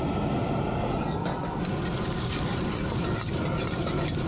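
Gas wok burner running with a steady low rumble. From about two seconds in, egg and rice sizzle in the hot wok while a metal ladle scrapes and clanks against it.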